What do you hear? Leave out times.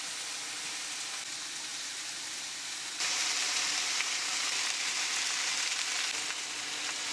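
Knife slicing an onion on a cutting board, a series of light taps.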